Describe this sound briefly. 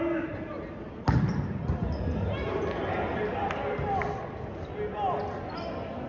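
Volleyballs being hit in a large echoing gymnasium: sharp ball strikes.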